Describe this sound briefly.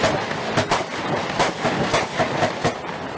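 Lesli Essentials 'Screaming Spirits' 66-shot firework cake firing: a dense, unbroken string of shots and bangs.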